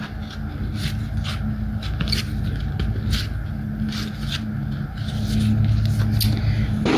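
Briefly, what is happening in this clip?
A tarot deck being handled and shuffled, giving scattered soft card clicks and rustles over a steady low hum.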